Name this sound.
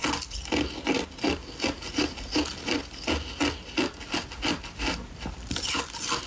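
ice chewing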